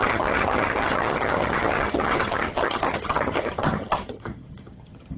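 A small audience applauding, individual claps audible, dying away about four seconds in.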